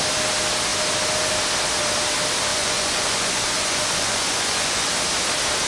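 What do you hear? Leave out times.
TEI-TJ300 small turbojet missile engine running steadily on a test stand.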